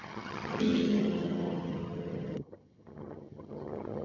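A motor vehicle's engine, a loud steady drone that comes in about a second in over road noise and cuts off suddenly before the halfway mark, followed by quieter outdoor noise.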